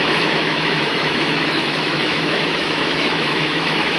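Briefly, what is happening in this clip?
Indian goods train's open freight wagons rolling past on the rails, a steady, even noise of wheels on track.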